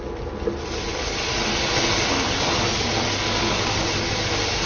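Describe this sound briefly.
Okra and poppy-seed paste sizzling in oil in a non-stick pan as a spatula stirs them.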